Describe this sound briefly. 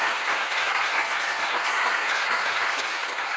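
Applause.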